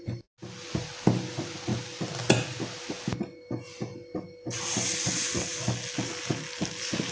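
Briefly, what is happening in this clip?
Appam batter sizzling in a hot nonstick appam pan over a gas flame.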